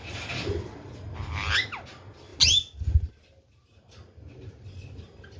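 Parakeet pecking at bread with a crackly crunching, then two rising squawks about one and a half seconds in, the second one loud and shrill.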